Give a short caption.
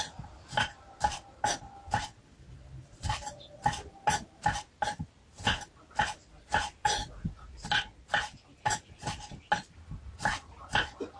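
Knife chopping on a cutting board.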